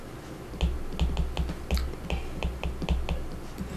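Stylus tip tapping and clicking on a tablet's glass screen while handwriting: faint, irregular short clicks, several a second, over a low hum.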